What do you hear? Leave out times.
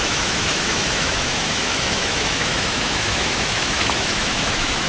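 A waterfall's steady rush of falling and splashing water, an even hiss across all pitches.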